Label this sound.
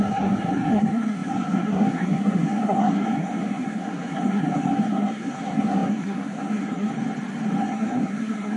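river rapids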